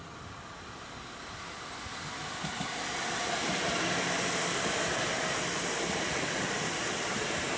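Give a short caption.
Two coupled DB Class 1440 (Alstom Coradia Continental) electric multiple units passing on the rails.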